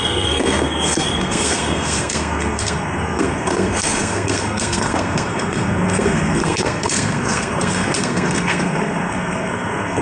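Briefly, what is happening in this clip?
Cardboard shipping box being opened by hand: a utility knife cutting the packing tape, the tape pulled away and the cardboard flaps bent open, heard as scattered sharp clicks, scrapes and crackles.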